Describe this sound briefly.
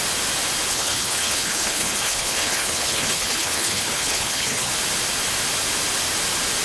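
Loud, steady hiss of static-like white noise with several faint steady tones in it, unchanging throughout.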